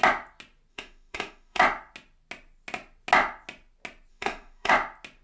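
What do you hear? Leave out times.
Drumsticks on a practice pad playing a repeating flam exercise.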